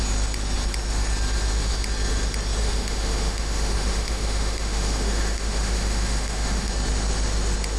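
Steady background hum and hiss with faint high ticks recurring a few times a second.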